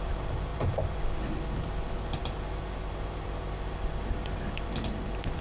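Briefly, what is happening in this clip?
A few scattered computer mouse clicks and keyboard key presses, faint and spread out.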